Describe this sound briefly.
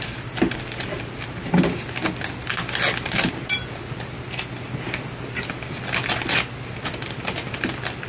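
Small clear plastic bags crinkling faintly in irregular crackles as small hands handle them and slip tea bags inside.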